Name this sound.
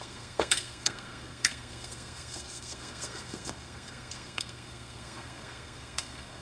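screwdriver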